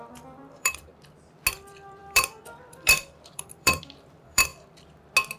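A metal spoon clinking against a ceramic bowl during hurried, greedy eating. There are seven sharp, ringing strikes at an even pace of about one every three-quarters of a second.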